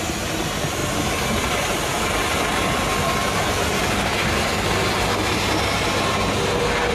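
Teflon cable production line machinery running: a steady mechanical hum and hiss with a faint, intermittent whine.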